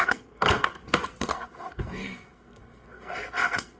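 Fingerboard tail popping and deck and wheels clacking on a wooden counter: a quick series of sharp clicks in the first second and a half and more near the end, with a breath about midway.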